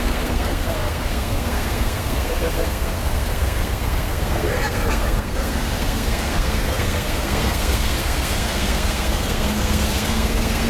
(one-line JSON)
{"title": "South Ferry Plaza, Whitehall St, New York, NY, USA - Boarding on the Staten Island Ferry, a Soundwalk", "date": "2018-04-14 10:00:00", "description": "Soundwalk: Boarding on the Staten Island Ferry.", "latitude": "40.70", "longitude": "-74.01", "timezone": "America/New_York"}